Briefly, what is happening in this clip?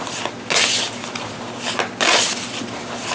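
A tarot deck being shuffled by hand.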